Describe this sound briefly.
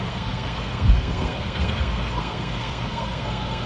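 Inside the cab of a stationary electric commuter train.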